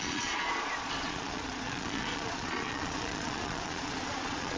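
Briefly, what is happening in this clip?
Diesel engine of a lorry-mounted crane running steadily as it holds a helicopter on its hook.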